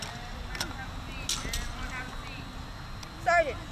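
Sharp slaps and knocks of hands striking drill rifles during a rifle drill movement, several separate strikes in the first two seconds. A short shout near the end.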